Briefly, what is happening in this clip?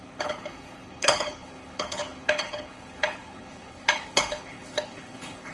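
Wooden chopsticks scraping and tapping against a nonstick frying pan as stir-fried shrimp are pushed out of it into a bowl: about a dozen irregular clinks and scrapes.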